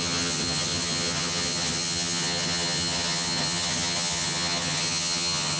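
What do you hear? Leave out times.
Cessna Citation II business jet taxiing, its twin Pratt & Whitney JT15D turbofans giving a steady high whine over a rushing exhaust noise.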